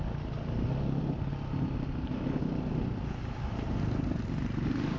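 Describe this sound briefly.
Trail bike engine heard from the rider's own bike, running under load up a rough track, its pitch rising and falling with the throttle and dropping sharply a few times.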